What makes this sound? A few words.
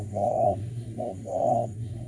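dove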